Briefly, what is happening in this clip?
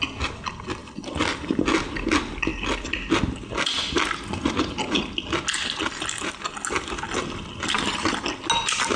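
Two people eating: chewing, with chopsticks and spoons clicking against ceramic bowls.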